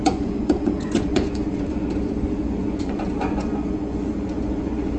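Power plug of a Ronco Vertical Grill House electric grill pushed into a wall socket and the grill handled, giving a few light clicks and knocks in the first second and a half, with fainter ones later. A steady low hum runs underneath.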